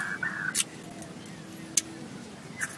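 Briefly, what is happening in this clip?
A fish being scraped and cut against an upright blade.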